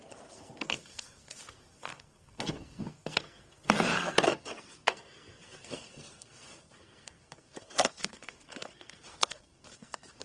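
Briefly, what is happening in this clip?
Handling noise of small metal ignition parts and hand tools being picked up and set down on a tabletop: irregular clinks, clicks and rattles with rustling, and a few louder bursts.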